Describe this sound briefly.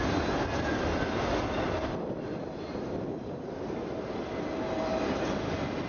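Enclosed autorack freight cars rolling past, a steady rumble with the clickety-clack of steel wheels over rail joints.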